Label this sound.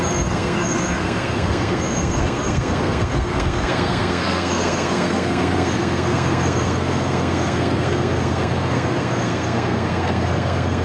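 passenger train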